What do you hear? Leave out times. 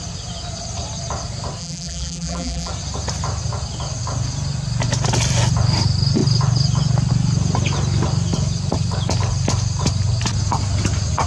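Wooden pestle pounding in a mortar.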